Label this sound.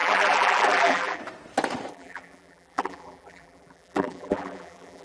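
tennis crowd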